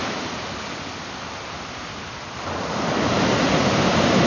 Island - Atmospere of mystical beach
Iceland